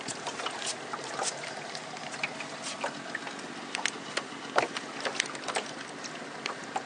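Water lapping and splashing against the side of a small aluminium boat, with many irregular sharp ticks and knocks over a steady background of water noise; the loudest knock comes about four and a half seconds in.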